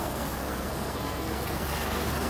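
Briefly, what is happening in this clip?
Vehicles driving slowly through a flooded street.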